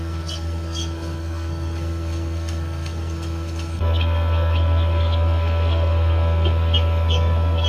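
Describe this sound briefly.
Newly hatched chicks peeping inside an incubator: many short, high cheeps in quick succession, over the incubator's steady hum.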